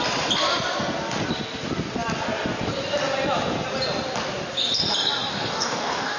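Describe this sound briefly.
Game sounds in an echoing gym: a basketball bouncing on the court amid players' and spectators' shouts and chatter, with short high squeaks in the later part.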